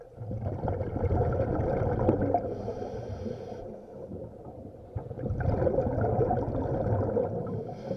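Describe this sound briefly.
Scuba diving regulator breathing underwater: long rumbling bursts of exhaled bubbles alternating with a short hiss on each inhale, in a slow cycle of roughly four or five breaths.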